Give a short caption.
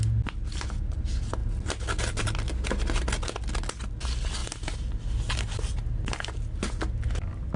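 Crinkly plastic snack bag handled and rustled.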